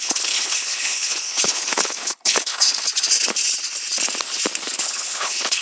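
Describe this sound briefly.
Compressed-air blow gun with a long nozzle blasting rinse water off a cast-iron drill press head casting.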